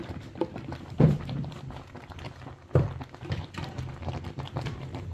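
Button mushrooms being tipped from a bowl into a pot of simmering soup: a soft, irregular tumbling of small knocks, with two louder thunks about a second and a half and two and a half seconds in.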